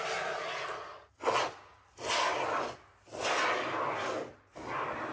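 Aerosol can of polyurethane expanding foam (well-sealing foam) spraying, hissing in five bursts of about half a second to two seconds each, with short breaks between.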